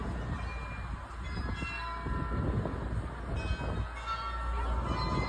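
The bells of the Glockenspiel in Munich's New Town Hall tower playing a tune: single bell notes strike one after another and ring on. A steady low rumble runs underneath.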